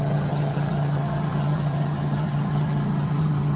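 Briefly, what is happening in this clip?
Engine of a Rapid Spezial two-wheel tractor running steadily while it pulls a rotary hay tedder. It grows gradually fainter as the machine moves away.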